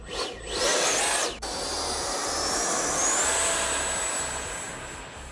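Electric ducted fan of an RC model jet spooling up to a high, rising whine over a rushing hiss, then holding a steady high pitch at full throttle and growing fainter as the jet moves off for its takeoff.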